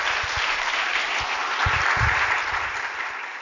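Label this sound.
applause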